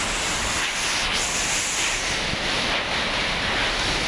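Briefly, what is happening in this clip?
Typhoon wind blowing hard: a steady, loud rushing noise, with wind buffeting the microphone.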